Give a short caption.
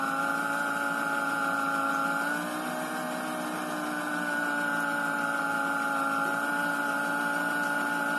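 Miele washing machine's motor whining steadily while it tries to spin a drum full of water and suds, its pitch wavering and sagging a few times. The excess foam is holding the drum back so the spin cannot get going.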